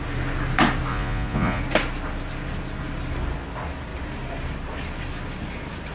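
Paintless dent repair glue pulling on a car's front fender: one sharp snap about half a second in, as a glue tab pops off the painted panel, then two fainter clicks about a second later and a few light ticks.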